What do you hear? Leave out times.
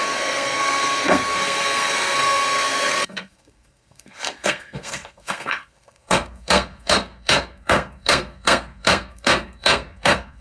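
Hand hammer forging red-hot rebar on a small Harbor Freight anvil.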